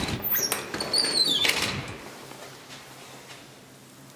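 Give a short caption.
Elevator landing door and cab gate being opened and shut.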